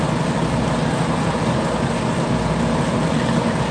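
Steady low background hum and hiss, even throughout, with no distinct events.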